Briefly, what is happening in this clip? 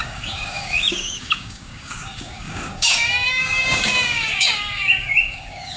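Many birds chirping and calling together.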